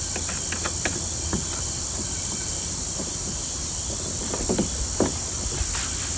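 A steady high-pitched insect chorus runs on without a break. Over it come scattered light clicks and taps of small hardware being handled as a bracket and bolt are fitted on a plastic kayak hull.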